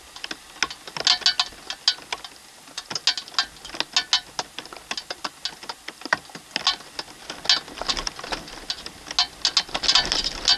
Lithuania, Nolenai, found object: empty beer can
contact microphone on empty beer can..rain is starting
April 2012